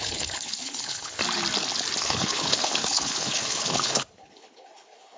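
Chicken gravy simmering and bubbling in an iron kadai over a wood fire, a steady crackling bubble. It gets louder about one and a half seconds in and stops abruptly about four seconds in.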